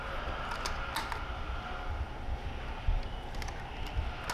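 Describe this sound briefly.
Rubber bands being stretched and hooked onto the wooden barrels of a hand-cranked rubber-band gatling gun, with a few sharp clicks and snaps spaced apart and low bumps of handling on the wood.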